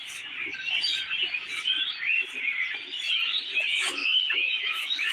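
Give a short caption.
Many small birds chirping together without a break. Behind them, short regular hissing strokes of milk squirting into a steel bucket as a cow is milked by hand.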